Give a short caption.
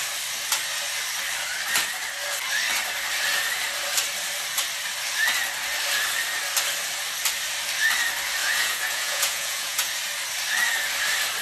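Carrera GO 1:43 slot cars racing around a plastic track.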